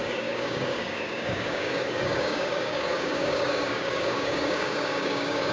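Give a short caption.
Electric hand mixer running steadily, its beaters whipping cream cheese in a stainless steel bowl.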